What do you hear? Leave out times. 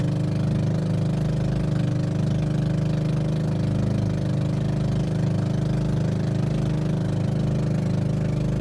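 Small motor boat's engine running steadily at a constant speed, with no change in pitch.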